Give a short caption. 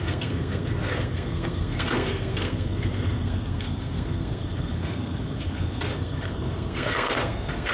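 Crickets trilling steadily, a continuous high-pitched drone.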